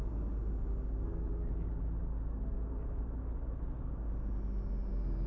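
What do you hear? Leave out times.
Steady low rumble of a car driving along a highway, road and engine noise picked up by the dashcam.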